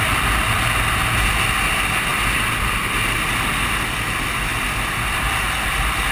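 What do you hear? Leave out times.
Suzuki Katana 750's inline-four engine running steadily at highway cruising speed, mixed with a heavy rush of wind.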